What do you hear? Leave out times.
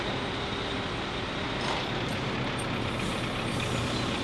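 Steady engine and machinery noise inside a cargo aircraft's hold as a fuel truck is driven aboard, an even rumble and hiss with no break.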